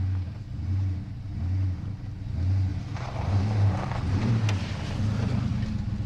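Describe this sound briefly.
Chevrolet Silverado pickup driving slowly through shoreline mud: a low engine rumble that throbs in even pulses.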